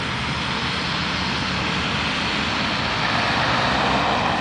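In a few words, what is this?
diesel locomotive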